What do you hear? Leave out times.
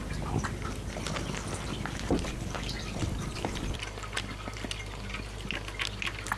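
House cats eating a treat.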